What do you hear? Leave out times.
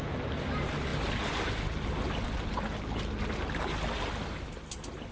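Water rushing past the hull of a sailboat under way, with wind buffeting the microphone and a low steady hum underneath.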